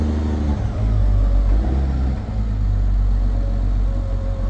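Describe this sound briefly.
Atlas Copco underground jumbo drill rig running after its repair.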